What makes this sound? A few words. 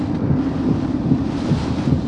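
wind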